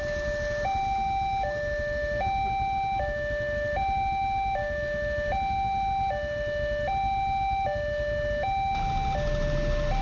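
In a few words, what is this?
level crossing alarm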